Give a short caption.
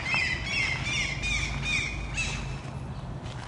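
Small birds chirping busily, with many quick falling chirps overlapping, over a low steady hum.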